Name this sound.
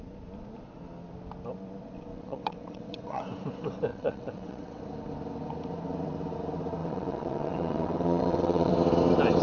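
vehicle engine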